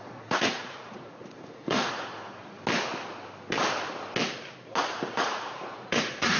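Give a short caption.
Consumer aerial fireworks bursting overhead.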